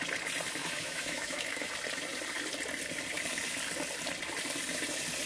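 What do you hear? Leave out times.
Water running and splashing in a steady rush.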